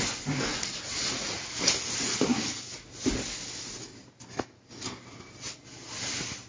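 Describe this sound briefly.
Two grapplers rolling on foam mats: bodies and limbs shifting and landing on the mat, with rustling and scattered short knocks.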